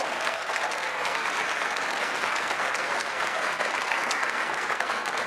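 Audience applauding steadily, many people clapping.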